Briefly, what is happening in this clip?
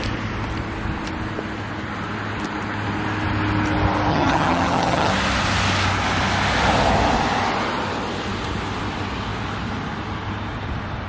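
Cars passing on a road.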